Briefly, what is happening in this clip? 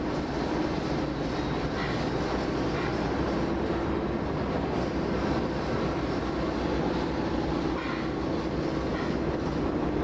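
Diesel locomotive engine running steadily at idle, with a constant low hum.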